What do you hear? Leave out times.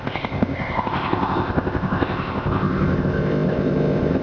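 CH-47JA tandem-rotor helicopter flying a low display pass, its two rotors beating with a loud, rapid, steady chop.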